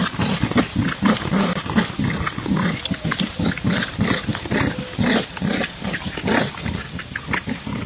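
Dogs growling in play during a tug-of-war over a toy: a rapid, rhythmic series of short low growls, about three or four a second.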